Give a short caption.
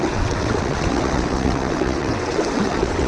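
Shallow river riffle rushing over rocks: a steady, unbroken sound of flowing water.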